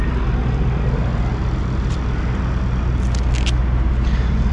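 Diesel truck engine idling with a steady low hum, with a few light clicks about two and three and a half seconds in.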